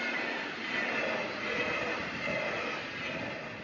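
A train passing at speed: a steady rush of wheel and rail noise with a faint high whine over it, easing slightly near the end.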